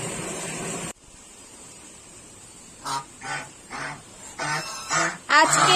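Domestic geese honking: a run of short honks that begins about two and a half seconds in and comes faster and louder toward the end. Before that, a steady hiss cuts off abruptly.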